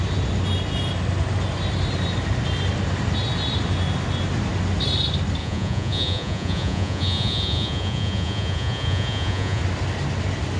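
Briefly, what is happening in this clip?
Road traffic of motorbikes, auto-rickshaws and cars running steadily, with frequent short horn honks throughout.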